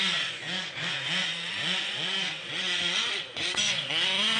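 Two-stroke petrol engines of 1/5-scale RC cars (a Losi 5IVE-T and a Kraken) revving up and dropping back over and over as they are driven, two pitches overlapping at times. There is one sharp click about three-quarters of the way through.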